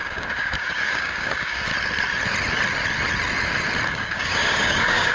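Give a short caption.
Onboard sound of a radio-controlled off-road truck.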